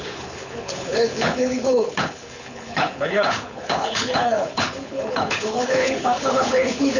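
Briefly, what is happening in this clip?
Butcher's cleaver chopping meat on the bone against a wooden chopping block: a long series of sharp chops at an uneven pace.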